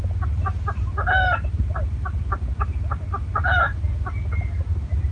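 Jungle fowl hen clucking softly in a steady run of short clucks, about three a second, with two louder calls, one near one and a half seconds in and one about three and a half seconds in.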